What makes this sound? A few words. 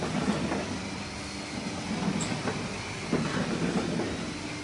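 die cutter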